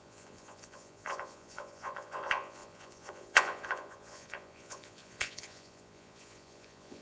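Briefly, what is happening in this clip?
Scattered metallic clinks and clicks of a ratchet and oxygen sensor socket fitted over the downstream O2 sensor in the exhaust pipe and turned to loosen it, with short runs of clicks between quieter gaps.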